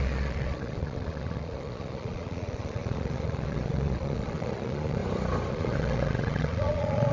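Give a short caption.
Single-cylinder Royal Enfield motorcycle engine running with a low, steady rumble as it rides through a shallow river crossing, after a moment of engine and trail noise from a motorcycle on rough ground.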